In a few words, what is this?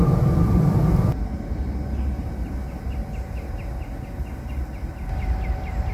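motor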